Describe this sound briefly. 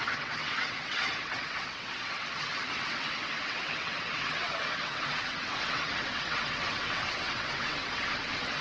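Plastic tape plant line running.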